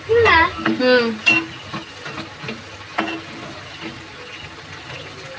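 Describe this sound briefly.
Jalebi frying in a pan of hot oil: a steady sizzle with a few sharp pops.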